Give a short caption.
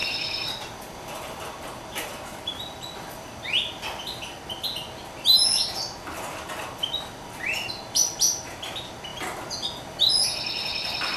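Caged mule, a canary–finch hybrid, singing: many short rising chirps and twitters.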